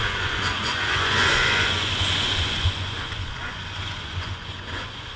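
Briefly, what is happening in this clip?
Suzuki RM250 two-stroke motocross engine heard from on the bike, repeatedly revving up hard and backing off as it is ridden around a dirt track, with a constant low wind rumble on the camera.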